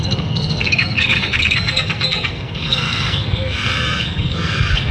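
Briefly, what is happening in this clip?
Several wild birds calling and singing at once: repeated chirps, rising whistled notes and fast rattling trills, over a low steady background rumble.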